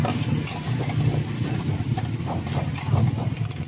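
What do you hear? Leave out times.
Street traffic: a vehicle engine running close by.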